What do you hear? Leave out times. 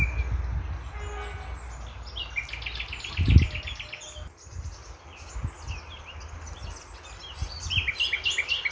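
Songbirds chirping and trilling in short scattered phrases over a steady outdoor hiss. Several low thumps on the microphone are heard.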